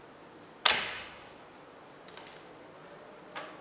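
A single sharp finger snap about a second in, the cue for the vanish that leaves one card in the hand, followed by a couple of faint clicks of cards being handled.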